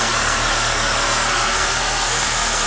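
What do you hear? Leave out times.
Corded power tool cutting through an old cast iron drain stack, running steadily without a break.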